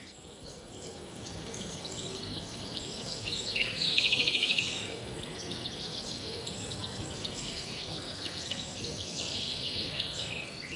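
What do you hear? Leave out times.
Looped nature-ambience recording of birds chirping over a steady high hiss.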